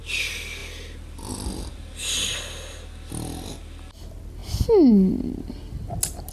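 A person making exaggerated mock snoring for a sleeping puppet: about five breathy snores roughly a second apart. Then a loud falling vocal groan as it wakes, followed by two sharp clicks near the end.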